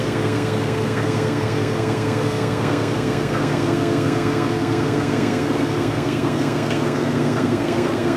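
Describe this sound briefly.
Steady hum of running reef-aquarium equipment, pumps and a clip-on fan over the tank, with water trickling and small drips from the tank's circulation.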